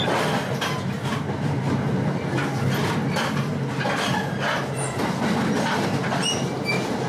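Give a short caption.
Metro-North Hudson Line commuter train running, heard from inside the passenger car: a steady rumble with frequent sharp clicks of the wheels over the rails and a few brief high squeaks.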